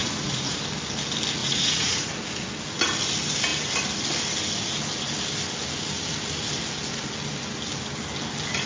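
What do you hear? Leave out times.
Salmon steak sizzling in oil in a cast iron skillet, a steady hiss.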